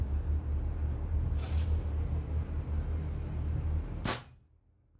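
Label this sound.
air rifle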